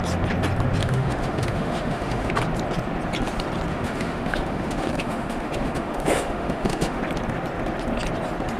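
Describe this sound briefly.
Close-up eating sounds of two people eating soft khichuri by hand: fingers mixing and scooping the rice on steel plates, with chewing and scattered small wet clicks and smacks throughout.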